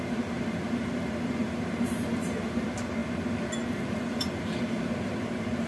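Steady hum and hiss of fish steaming in a glass-lidded wok over a lit gas burner, with a few faint light clicks about two to four and a half seconds in.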